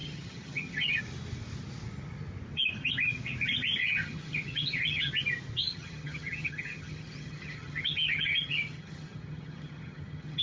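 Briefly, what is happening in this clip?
Caged red-whiskered bulbuls singing.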